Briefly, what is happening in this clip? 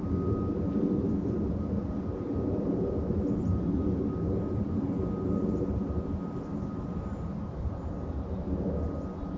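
Steady low drone of distant engines that swells and fades slightly.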